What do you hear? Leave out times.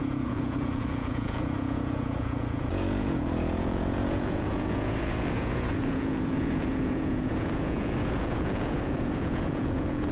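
Honda CRF450RL's single-cylinder four-stroke engine running under way, heard from on the bike over a steady rush of noise, its note rising and falling a few times with throttle and gear changes.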